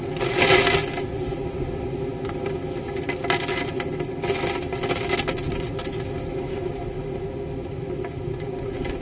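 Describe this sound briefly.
Hurricane-force wind and driving rain in a steady rush.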